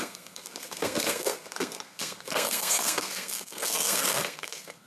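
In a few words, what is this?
plastic wrap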